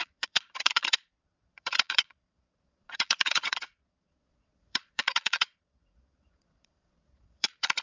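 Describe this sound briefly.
Deer rattling: antlers clashed and ground together in bursts of sharp clicking and clacking with pauses between, imitating two bucks fighting in the rut.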